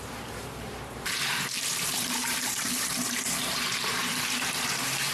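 A bathroom sink tap running while water is splashed onto a face by hand to rinse it. The running water gets clearly louder about a second in.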